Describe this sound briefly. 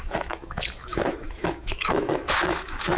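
Close-up crunching and chewing of hard frozen ice chunks in the mouth.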